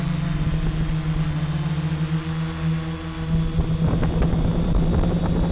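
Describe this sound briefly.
Diatone White Sheep quadcopter's four brushless motors with 10-inch propellers humming in flight, the pitch of the hum rising and falling as the throttle changes.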